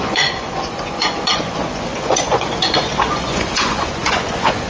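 Metal spoon and fork clinking and scraping against a ceramic plate: one sharp ringing clink about a third of a second in, then a string of lighter irregular clicks.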